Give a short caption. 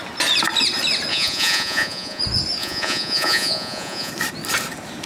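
A cleaver chopping red bell pepper on a wooden cutting board: scattered sharp knocks of the blade striking the wood.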